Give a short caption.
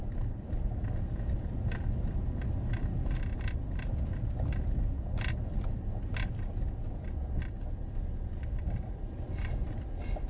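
Inside a car while driving: a steady low rumble of road and engine noise, with occasional short, light clicks and rattles scattered through it.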